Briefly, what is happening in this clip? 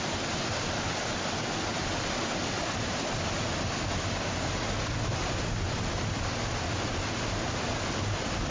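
Waterfall pouring down a rock face into a rocky stream: a steady rush of falling water.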